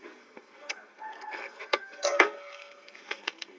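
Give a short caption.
Irregular clicks, knocks and rattles from scooter plastic parts and a cable being handled.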